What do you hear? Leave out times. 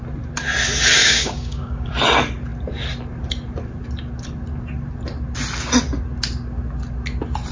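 Close-up chewing and crunching of a frozen popsicle.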